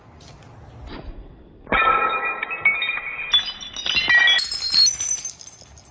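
Glassy, chime-like ringing that starts suddenly a little under two seconds in, its tones stepping up in pitch about four times before dying away near the end.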